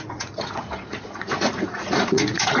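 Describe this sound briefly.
Two cows slurping and lapping liquid feed from a metal bucket and a metal basin, with frequent irregular sharp knocks and splashes as they eat.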